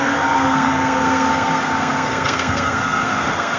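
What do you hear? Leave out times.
Engine of a truck-mounted crane running steadily while the crane holds and lowers a fishing boat in slings.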